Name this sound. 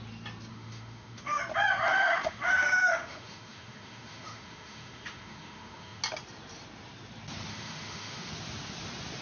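rooster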